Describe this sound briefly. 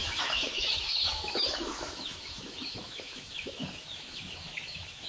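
A flock of young layer-type chicks peeping.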